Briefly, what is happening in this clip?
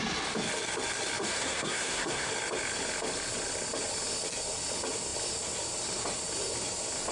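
Cotswold Heritage Atlas model steam engine running on live steam.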